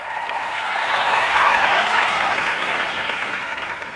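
A large audience applauding, swelling over the first two seconds and then dying away.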